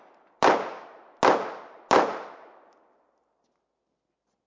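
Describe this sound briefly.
Pistol fired in rapid strings: a volley of about six quick shots, four more evenly spaced.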